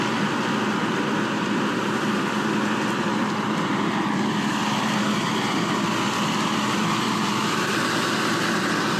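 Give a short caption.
Fire engine's engine and pump running steadily, a constant low hum under an even hiss.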